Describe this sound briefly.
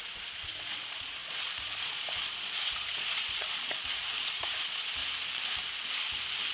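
Minced beef and frozen sweet corn sizzling in a hot non-stick frying pan, the frozen corn just added and steaming. A wooden spoon stirs the mix, with many small scrapes and taps against the pan.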